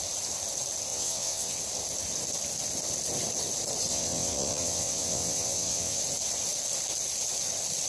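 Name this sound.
rain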